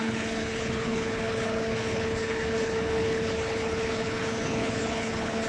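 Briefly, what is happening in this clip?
Hydraulic cardboard baler's electric motor and hydraulic pump running steadily: a constant hum with several steady tones over an even mechanical whir.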